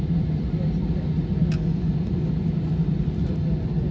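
Steady low rumble inside the cabin of an Airbus A320-216 taxiing, its CFM56 engines at idle, with one faint click a little under two seconds in.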